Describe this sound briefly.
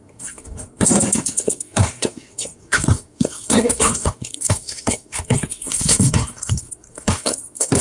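Basketballs bouncing on a concrete driveway and hitting a portable hoop's backboard and rim: a long run of separate thuds and bangs, sometimes several in quick succession.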